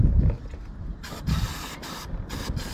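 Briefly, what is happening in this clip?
Aerosol can of degreaser hissing as it sprays into a mower's air filter.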